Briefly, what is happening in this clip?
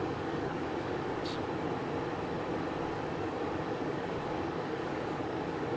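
Steady cabin noise inside the cockpit of a Cessna Citation Encore business jet on approach: an even rush of airflow and its twin turbofan engines, unchanging in level.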